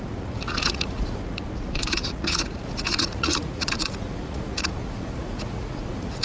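Irregular sharp taps and clicks of birds pecking at seed on a snow-covered concrete birdbath, in quick clusters through the first half and a single sharper tap later.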